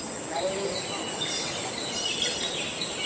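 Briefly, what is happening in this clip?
Outdoor forest ambience: a steady high-pitched insect drone, with patches of bird chirps coming and going.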